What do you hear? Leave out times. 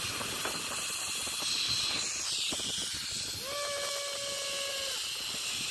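Zipline trolley pulleys running along the steel cable, with the rush of air, making a steady hiss.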